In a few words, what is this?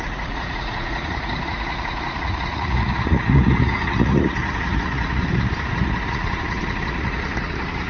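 truck engine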